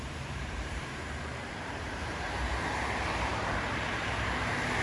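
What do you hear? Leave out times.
Street traffic.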